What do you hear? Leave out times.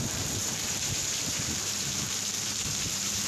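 Heavy rain mixed with hail pelting a wet tiled patio: a steady hiss.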